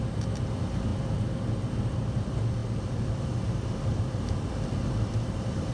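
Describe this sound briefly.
Cessna 208 Caravan's turboprop engine and propeller running steadily during the landing approach, heard inside the cockpit as a constant low rumble with a steady tone above it.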